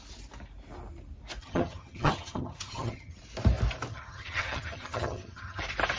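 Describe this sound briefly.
Paper rustling as printed cross-stitch pattern sheets are handled and turned, with a few sharper crinkles along the way.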